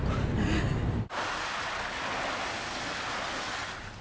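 Water poured from a large cooler into a front-end loader's steel bucket: a loud, steady rush of splashing water that starts suddenly about a second in and stops suddenly near the end.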